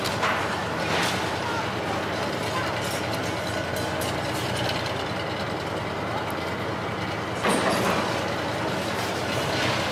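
Engine of a lattice-boom demolition crane running steadily while it works a wrecking ball, with clattering from its machinery. There are short sharp knocks near the start and louder ones about 7.5 and 9.5 seconds in.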